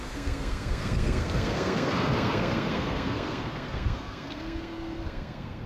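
Ocean surf washing on the beach, with wind buffeting the microphone; the rush of a wave swells about half a second in and eases off.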